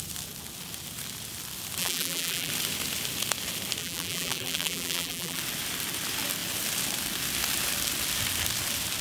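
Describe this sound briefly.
Coconut milk and rice boiling in green bamboo tubes over an open wood fire, sizzling and spitting where it bubbles over onto the hot bamboo, with the crackle of the burning logs.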